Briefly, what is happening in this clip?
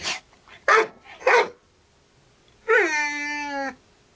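Young yellow Labrador retriever barking at an unfamiliar mandarin orange. A quick run of short barks.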